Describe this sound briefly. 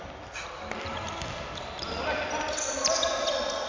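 Indoor football match in a large sports hall: players shouting to each other, with the sharp thuds of the ball being kicked and bouncing on the hard court, echoing in the hall.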